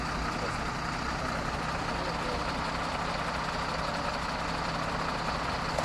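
Fire engine idling with a steady low engine drone, and one brief knock about five and a half seconds in.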